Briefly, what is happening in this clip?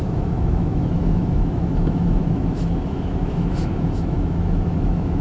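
Steady low rumble of a car driving, heard from inside the cabin: engine and road noise on a snowy street, with a few short sharp knocks scattered through it.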